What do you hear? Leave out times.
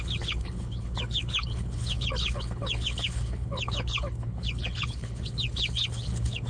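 Newly hatched chicks peeping: short, high, downward-sliding cheeps in quick runs of several, repeating all through, over a steady low hum.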